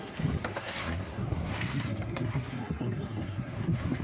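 Wind buffeting the microphone in an uneven, gusty rumble over open sea water, with faint voices in the distance.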